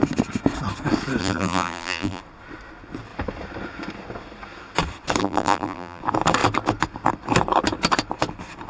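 Fingers handling a 360° camera right at its microphone. A quick, irregular run of clicks, taps and scrapes starts about four and a half seconds in and goes on to near the end.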